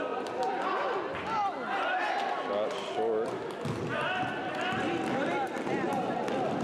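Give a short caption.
A basketball dribbled on a gym floor, with repeated bounces and thuds, under a constant mix of indistinct voices from players and spectators echoing in the gym.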